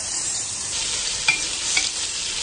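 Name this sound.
frying onions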